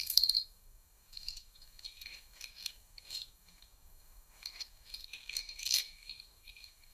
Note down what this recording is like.
Playing with a rain nut bracelet, Recorded with a Tascam DR 40